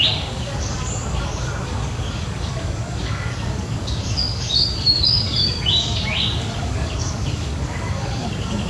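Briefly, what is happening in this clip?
Birds chirping in outdoor ambience over a steady low rumble: two runs of quick, high, falling chirps.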